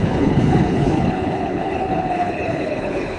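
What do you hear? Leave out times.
Hong Kong double-decker electric tram running on street rails, heard from its upper deck: a steady rumble with knocks from the wheels over the track.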